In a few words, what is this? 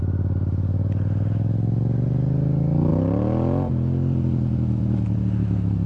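motorcycle engine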